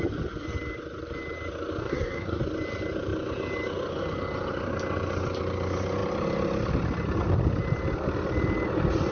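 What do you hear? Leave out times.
Mitsubishi Canter light truck's diesel engine running as it maneuvers, with its reversing alarm giving a regular single-pitch beep.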